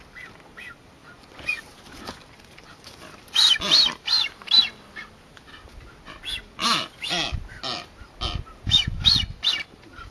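Blue-footed boobies calling during their courtship dance: a run of short pitched calls in irregular bursts, loudest about three and a half seconds in and again in a cluster near the end.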